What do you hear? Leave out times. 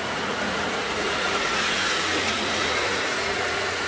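A motor vehicle passing close by.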